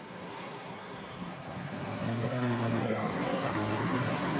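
Road traffic with a double-decker bus passing close, its engine hum building up from about one and a half seconds in and its pitch rising near the end.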